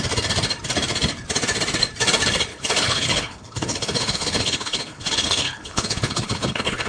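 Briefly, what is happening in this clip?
Turning tool cutting into red incense wood spinning on a large wood lathe.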